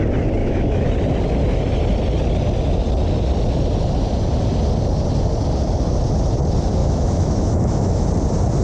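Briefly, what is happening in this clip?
Drag-race run.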